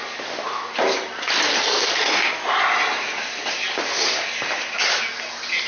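A brush working resin into fibreglass cloth: a few short, rough swishes, the loudest group between about one and two seconds in.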